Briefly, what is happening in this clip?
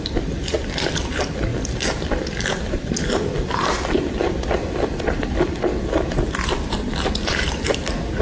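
A person biting and chewing steamed snake, with many irregular crisp crunches and wet mouth sounds.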